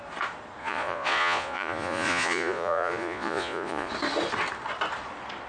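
Paper leaflets and cardboard packaging being handled: rustling with a series of light knocks and taps as items are taken out of a box, the loudest knock a little under one and a half seconds in.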